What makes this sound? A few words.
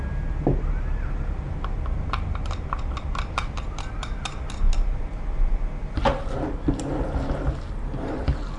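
chopsticks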